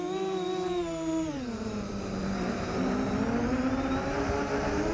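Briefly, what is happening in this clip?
Brushless motors and propellers of a home-built 215-size racing quadcopter whining close to its onboard camera.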